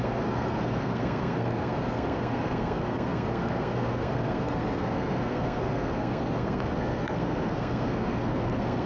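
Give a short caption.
Steady city traffic noise, an even wash of sound with no single vehicle standing out, over a constant low hum.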